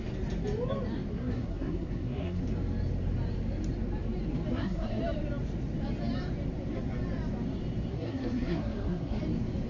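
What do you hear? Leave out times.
Airport apron bus driving across the apron, heard from inside the cabin.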